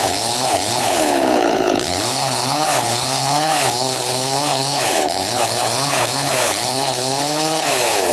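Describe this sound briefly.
Two-stroke petrol chainsaw running.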